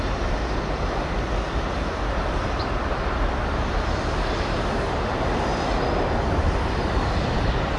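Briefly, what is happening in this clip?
Steady outdoor rumble of distant traffic and machinery, with hiss.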